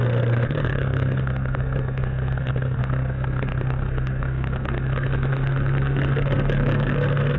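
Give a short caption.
Engine of the recording vehicle running steadily at cruising speed, with road and wind noise, heard from on board.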